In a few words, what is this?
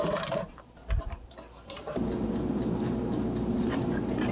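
food preparation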